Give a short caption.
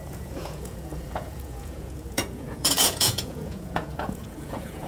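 Metal spoon scraping around the edge of an egg tortilla in a frying pan.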